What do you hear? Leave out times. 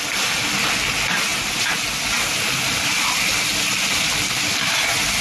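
Chicken and bell pepper strips sizzling in a frying pan as a metal spoon stirs them, with a few sharp scrapes of the spoon against the pan.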